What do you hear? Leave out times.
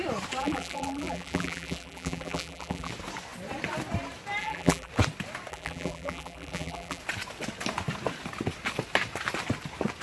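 Hooves of several horses clopping at a walk on a dirt and rock trail, an irregular run of knocks, with short bits of riders' voices now and then.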